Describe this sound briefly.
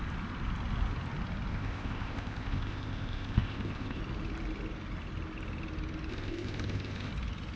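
Steady low rumble of wind on the microphone and wheels rolling over paving while riding along a path.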